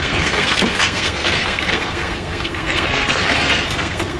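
Rustling of large, crisp napa cabbage leaves being handled, with scattered faint crackles.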